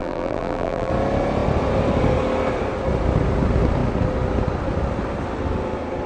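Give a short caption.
BMW G 650 GS Sertao's single-cylinder engine running under a rider on the road.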